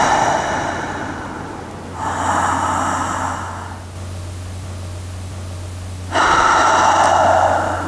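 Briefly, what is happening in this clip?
Sea waves washing in: three swells of surf that rise and fade, the last one the loudest.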